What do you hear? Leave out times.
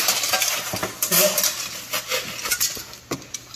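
Thin aluminium aircraft parts clinking and rattling as they are fitted together, with clecos set by cleco pliers: many short sharp metallic clicks and knocks.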